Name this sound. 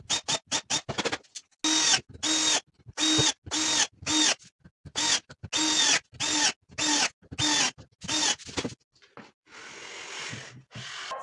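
cordless drill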